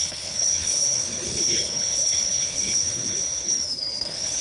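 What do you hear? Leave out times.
High-speed air-turbine dental handpiece with a diamond bur, whining steadily at a high pitch as it cuts a model abutment tooth.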